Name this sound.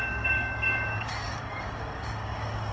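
crossing bell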